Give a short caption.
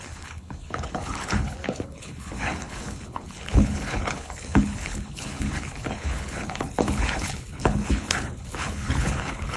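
Gloved hand mixing shredded chicken, cream cheese and grated Parmesan in a plastic tub: soft irregular squishing and rustling with light knocks against the container.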